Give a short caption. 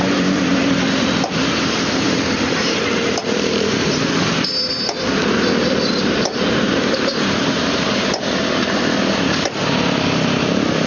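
Small Toyota hatchback driving slowly around a dirt lot, engine running, amid steady street traffic noise.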